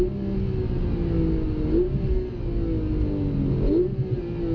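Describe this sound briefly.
Porsche 991 GT3's naturally aspirated flat-six heard from inside the cabin, running off-throttle with the revs slowly falling.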